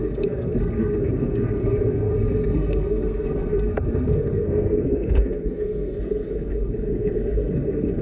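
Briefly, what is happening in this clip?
Underwater recording of a boat's engine and propeller carried through the water: a steady hum with a strong low tone over a rumble.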